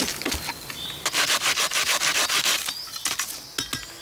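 Wooden logs knocking as they are handled and set down, then a saw cutting through wood in quick, even back-and-forth strokes for about a second and a half. A couple of sharp wooden knocks come near the end.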